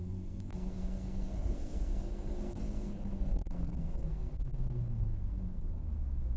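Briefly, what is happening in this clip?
Ford Focus Mk1 1.6-litre four-cylinder engine heard from inside the cabin, revving up in gear under acceleration from about 1,500 to 6,000 rpm.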